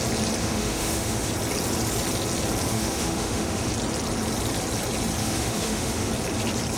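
A steady, even hiss with a faint low hum beneath it and no distinct knocks or clicks: the background noise of a restaurant kitchen around a hot pan of shrimp oil.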